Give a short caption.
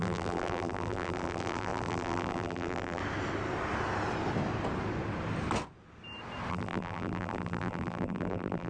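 Steady road traffic noise from cars passing on a nearby road.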